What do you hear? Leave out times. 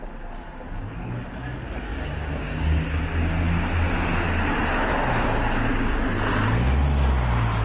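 Two motor vehicles passing close by on the street, each engine hum and tyre noise swelling up and fading away.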